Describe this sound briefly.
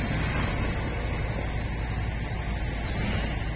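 Trains passing over a Japanese level crossing.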